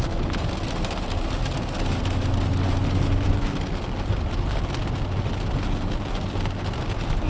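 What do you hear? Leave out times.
Dodge Challenger R/T's 5.7-litre V8 heard from inside the cabin while driving, a steady low engine note whose pitch rises and falls a little, over the hiss of rain and tyres on a wet road.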